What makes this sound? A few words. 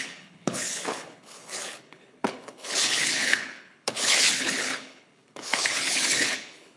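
paint scraper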